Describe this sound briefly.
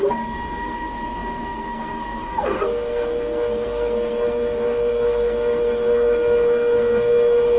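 Stepper motor driving a DIY CNC's Z-axis lead screw through an acetal lead nut, a steady whine whose pitch follows the step rate.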